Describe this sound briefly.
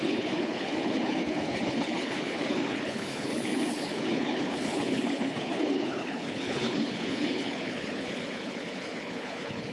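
A Class 66 diesel locomotive's EMD two-stroke V12 engine grows louder as it approaches and runs past.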